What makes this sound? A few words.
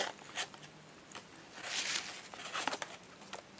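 paper wrapper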